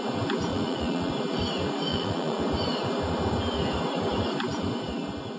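Outdoor ambience: a steady low hiss of background noise with faint, scattered bird chirps. There is one sharp click just after the start, and the sound fades out near the end.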